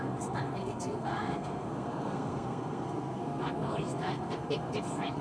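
Steady road and engine noise inside a moving car at road speed, with a woman's voice talking over it in snatches.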